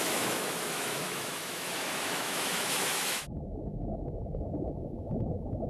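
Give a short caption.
Sea surf washing steadily over black lava rock.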